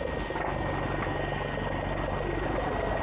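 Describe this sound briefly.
Steady low rumble of a fishing boat at sea, wind and engine drone on the camera microphone, with a faint steady high tone throughout.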